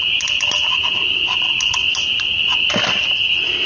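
Crickets trilling steadily in the background, with a few sharp little clicks and taps from hands handling the oil filter housing cap while a new O-ring is fitted onto it, in small clusters about half a second and two seconds in.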